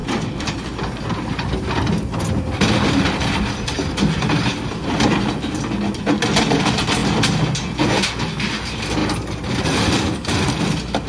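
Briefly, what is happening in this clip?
Kobelco crawler excavator running, its diesel engine and hydraulics working steadily while the bucket scrapes and knocks through broken concrete and rebar, with repeated clatters and clanks.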